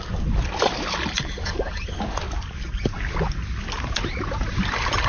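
Steady low rumble of wind on the microphone and water around a drifting boat at sea, with a few separate sharp clicks from the fishing tackle as a jig is let down.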